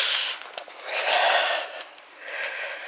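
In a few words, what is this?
breathing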